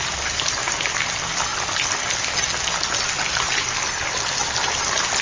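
Bran-coated liver slices frying in hot oil on a high flame: a steady sizzle with many fine crackles.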